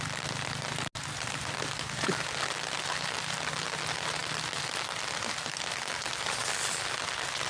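Rain pattering on an umbrella held overhead, a steady hiss of rain with many sharp single-drop ticks. A low steady hum sits under it for the first half.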